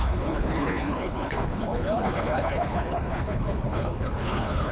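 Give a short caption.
Scattered voices and shouts from players across an open ball field, over a low steady outdoor rumble.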